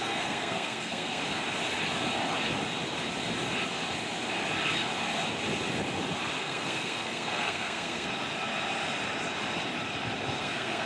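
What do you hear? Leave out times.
F-35B Lightning II jet engines running at ground idle: a steady rushing noise with a high whine.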